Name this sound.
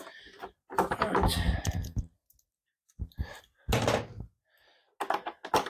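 ratchet spanner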